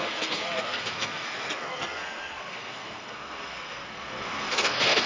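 City street traffic noise, with a van passing close to the microphone near the end and making it loudest there.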